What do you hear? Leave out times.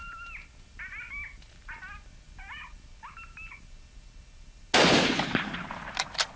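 A series of high, wavering black-backed jackal calls that shorten into quick yips.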